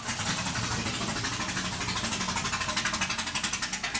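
Straight-piped V8 engine of a race truck idling loud, a rapid even train of exhaust pulses with some sputtering. It is running on a rough first-start base map with months-old fuel, which the crew think could be a reason for the sputtering.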